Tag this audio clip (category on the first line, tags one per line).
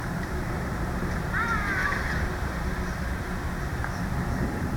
Soundscapes > Nature
natural-soundscape
field-recording
Dendrophone
phenological-recording
sound-installation
artistic-intervention
weather-data
modified-soundscape
soundscape
data-to-sound
raspberry-pi
nature
alice-holt-forest